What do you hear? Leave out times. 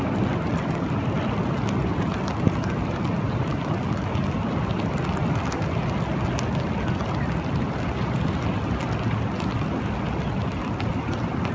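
Steady rain, a constant hiss dotted with many small sharp ticks of individual drops.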